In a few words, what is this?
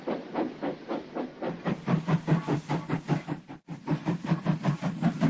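steam locomotive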